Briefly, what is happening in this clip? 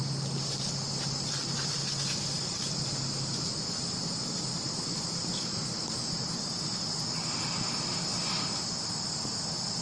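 A steady, high-pitched insect chorus trilling without a break.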